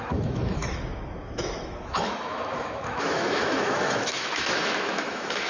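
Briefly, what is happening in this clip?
Skateboard wheels rolling on a smooth floor, broken by several sharp clacks and thuds as the board pops, lands and hits obstacles.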